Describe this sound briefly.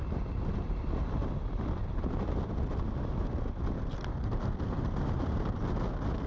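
Wind buffeting the microphone from a moving passenger train, over the steady rumble of the train running on the rails.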